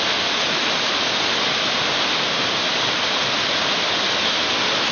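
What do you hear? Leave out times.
Steady rushing of a shallow stream running fast over rocks in a riffle.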